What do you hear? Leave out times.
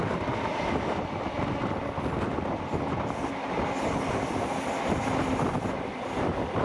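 Passenger train running at low speed over the tracks: wheels clattering over rail joints and points, with drawn-out wheel squeal that slowly changes pitch.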